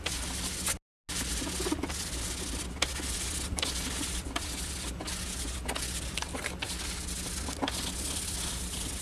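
A small piece of foam sponge being rubbed and dabbed on cardstock and an ink pad to blend green ink. It makes faint soft scuffs about once or twice a second.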